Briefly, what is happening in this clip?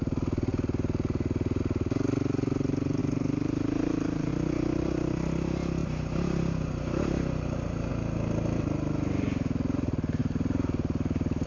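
Honda dirt bike engine running while riding a dirt trail, the engine note rising and falling as the throttle opens and closes.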